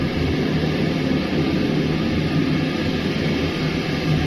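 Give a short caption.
Steady rushing machine noise with a low hum.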